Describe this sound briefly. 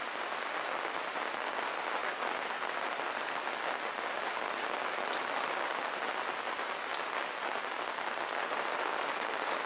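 Steady rain falling on wet cobblestone paving.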